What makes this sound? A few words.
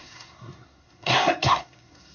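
cough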